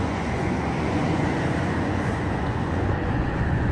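Steady noise of multi-lane highway traffic, with cars and buses passing.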